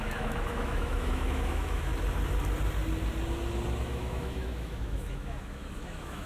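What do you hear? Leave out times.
People talking all around while two vans drive past close by.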